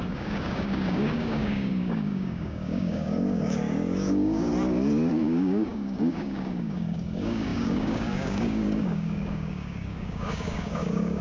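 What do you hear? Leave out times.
Motorcycle engine running under way, its pitch rising and falling again and again as the revs change.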